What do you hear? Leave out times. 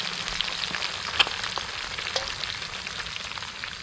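Mojarras frying in hot oil.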